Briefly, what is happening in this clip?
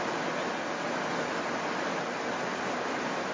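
Steady rushing noise of airflow and engines in a KC-135 tanker in flight, heard from the boom operator's position, with a faint steady hum under it.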